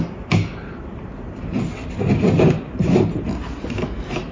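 Flathead screwdriver scraping and prying under the battery management board of a Milwaukee Red Lithium battery pack, against its plastic cell holder: a sharp click about half a second in, then several short bouts of rough scraping.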